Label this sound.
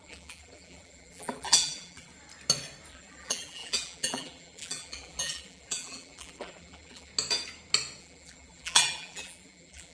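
cutlery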